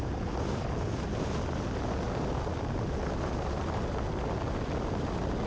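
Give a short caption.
Wind blowing hard on the microphone of a car-mounted camera, with road and tyre noise from a car at highway speed.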